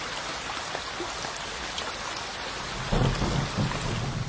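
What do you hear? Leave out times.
Steady rain falling, an even hiss.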